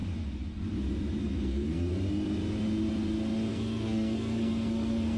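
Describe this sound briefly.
Yamaha FZS600 Fazer's inline-four engine revved in several quick blips that rise and fall.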